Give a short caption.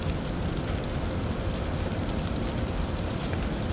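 Steady rushing, rumbling noise with a thin steady hum and a few faint crackles.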